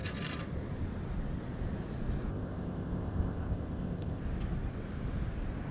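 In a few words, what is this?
sand scoop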